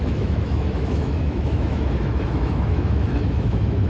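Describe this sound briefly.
A CSX double-stack container freight train's well cars rolling past over the grade crossing.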